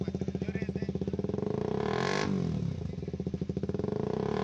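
KTM RC 125's single-cylinder four-stroke engine idling loudly through a freshly fitted SC Project aftermarket exhaust. The throttle is blipped twice, about two seconds in and again near the end, each rev rising and dropping back to idle.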